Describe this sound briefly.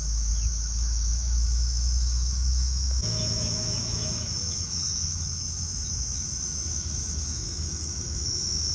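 Steady, high-pitched insect chirring, like a chorus of crickets, runs throughout.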